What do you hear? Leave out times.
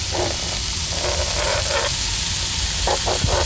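Onions and mushrooms sizzling in a frying pan, with a few sharp knife knocks on a cutting board as tomatoes are chopped.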